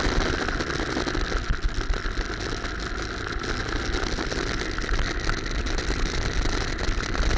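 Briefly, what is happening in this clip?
Go-kart engine running while the kart is driven around the track, heard up close from a camera mounted on the kart. The sound is loud and continuous.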